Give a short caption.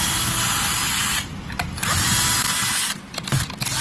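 Bosch cordless drill-driver with a long screwdriver bit backing screws out of a metal casing.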